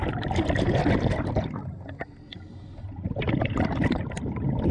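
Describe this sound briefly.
Scuba diver breathing through a regulator underwater.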